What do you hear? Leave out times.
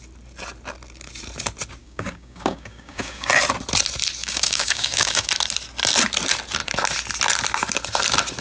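A baseball card pack wrapper being torn open and crinkled by hand.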